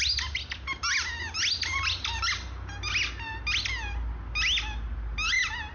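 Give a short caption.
A dog's plush squeaky toy squeaked over and over as a malamute chews it.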